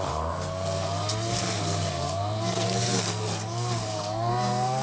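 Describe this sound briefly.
Mitsubishi TL33 two-stroke brush cutter running hard, its spiked nylon line whirring through grass.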